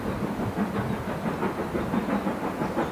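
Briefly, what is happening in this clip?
A steam train running, a fast, even rhythm of beats that swells and fades in loudness.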